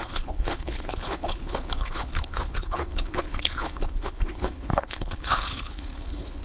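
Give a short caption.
Close-miked crunching and chewing of deep-fried, crumb-coated glutinous rice cakes (ciba): a dense run of crisp crackling crunches as the fried crust is bitten and chewed.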